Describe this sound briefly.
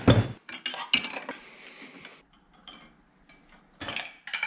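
Cast-iron dumbbell plates and steel handles clinking and clanking together as the dumbbells are picked up and handled.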